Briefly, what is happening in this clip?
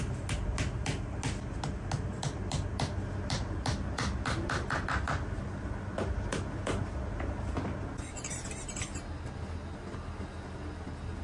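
Cobbler's hammer tapping small nails into a boot's leather sole on the last.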